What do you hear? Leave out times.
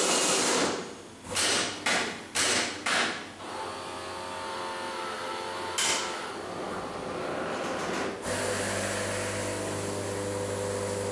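Saeco bean-to-cup coffee machine making a coffee.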